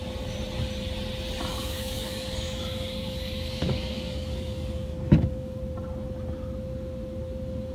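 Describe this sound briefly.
Touchless automatic car wash heard from inside the truck cab during the pre-soak pass: a steady mechanical hum holding one constant tone, with a soft hiss of spray on the rear glass for much of the time.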